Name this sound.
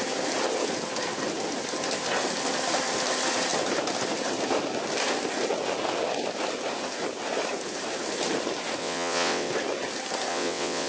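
sea spray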